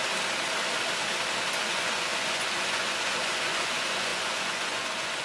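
Steady rushing noise of the submarine compartment's ventilation and machinery, beginning to fade near the end.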